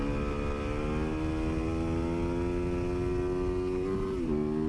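Dual-sport motorcycle engine pulling under throttle through a wheelie, its pitch climbing steadily for about four and a half seconds, then dipping briefly near the end and picking up again.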